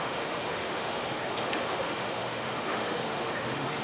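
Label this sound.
cutlery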